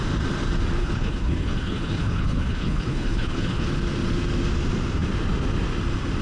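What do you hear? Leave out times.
Motorcycle on the move at road speed: a steady rush of wind and road noise on the rider's microphone, with the engine's faint steady drone underneath.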